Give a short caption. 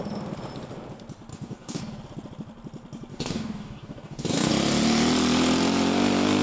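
Tillotson 212 single-cylinder four-stroke engine of a Coleman CT200U-EX mini bike, fitted with a racing muffler, running hard at wide-open throttle.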